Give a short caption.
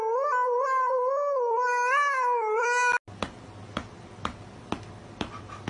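A husky howling into a toy karaoke microphone.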